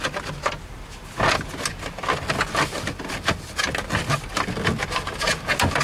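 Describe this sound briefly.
Plastic steering-column shroud covers on a 1998 Dodge Dakota being pulled apart and worked off by hand.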